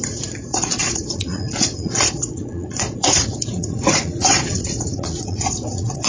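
A metal spoon mixing raw chicken pieces into a yogurt and spice marinade in a stainless steel bowl: irregular wet squelches, with the spoon scraping and knocking against the bowl.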